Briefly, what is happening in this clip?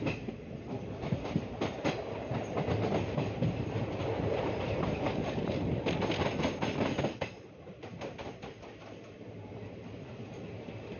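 A moving passenger train heard from its open coach doorway: the wheels clatter over the rail joints amid the steady rush of the run.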